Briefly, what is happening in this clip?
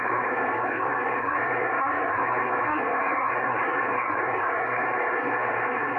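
Icom IC-R8500 communications receiver in upper-sideband mode on the 2-metre downlink of the XW-2C satellite.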